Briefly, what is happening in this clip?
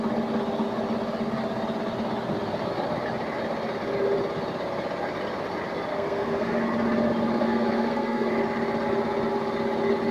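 Tailings dewatering vibrating screen and its two vibration motors running: a steady machine hum with several held tones over a rushing noise.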